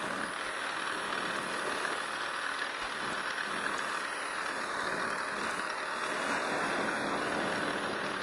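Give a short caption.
PM-1127 metal lathe running while a turning tool cuts a cone point on a spinning steel part. A steady hiss of the cut over the machine's running noise, as the tool is fed slowly across the taper.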